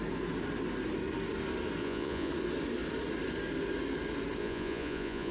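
The built-in electric blower fan of a 10-foot Gemmy airblown praying mantis inflatable running steadily and keeping the figure inflated: an even rushing hum of air, strongest in the low range.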